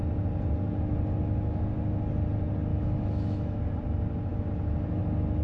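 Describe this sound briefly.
Optare Versa single-deck bus heard from inside the passenger saloon while under way.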